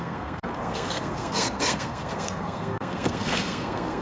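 A pocket knife slitting the packing tape on a cardboard shipping box, then the cardboard flaps being pulled open: a sharp click, then a series of short scraping, tearing rasps of blade and tape on cardboard.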